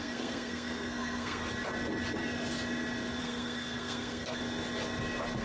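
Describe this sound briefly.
Steady background hum.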